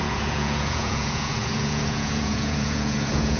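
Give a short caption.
Propeller-driven skydiving plane's engine droning steadily, heard from inside the cabin as it climbs.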